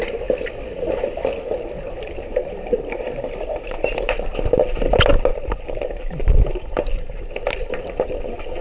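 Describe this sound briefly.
Pool water heard underwater through an action camera's waterproof housing.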